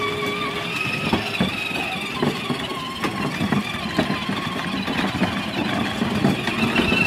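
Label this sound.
ride-on toy car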